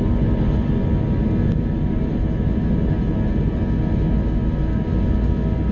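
Airbus A321 cabin noise on the takeoff roll: the twin jet engines running at high power, a loud, steady roar with several steady whining tones on top.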